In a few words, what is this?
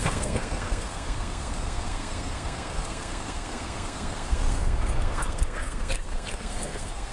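dog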